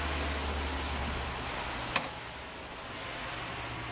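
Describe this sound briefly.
Cars passing on a rain-soaked road, their tyres hissing on the wet surface.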